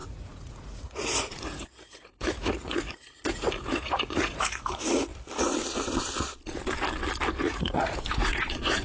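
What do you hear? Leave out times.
Close-miked chewing and crunching of food, mukbang-style: a quick, dense run of mouth clicks and crunches, broken by a few short pauses.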